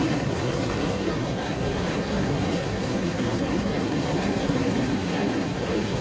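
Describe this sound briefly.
Union Pacific freight train of coal gondola cars rolling past at a steady pace: the continuous rumble and clatter of steel wheels on the rails.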